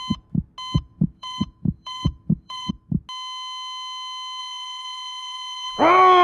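Patient heart monitor beeping fast, about three beeps a second, each with a low heartbeat thump under it, then going into a steady flatline tone about three seconds in: the sign of the heart stopping. Near the end a loud sound falling in pitch cuts in for about a second and a half.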